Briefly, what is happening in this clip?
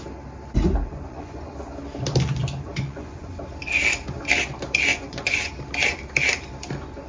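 Hand-held Y-peeler scraping the skin off a raw potato in repeated short strokes.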